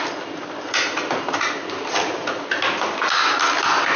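Clear plastic takeaway container crackling and clicking as it is handled and its lid is worked open. The clicks are sharp and irregular, several in all, and come closer together near the end.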